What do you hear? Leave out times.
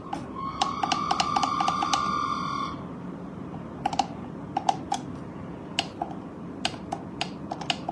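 Typing.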